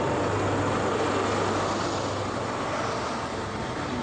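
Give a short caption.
Diesel locomotive horn giving two short blasts.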